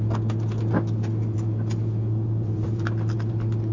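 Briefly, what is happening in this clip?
Scattered light clicks and taps of fingers working the laptop's plastic screen lid and display cable.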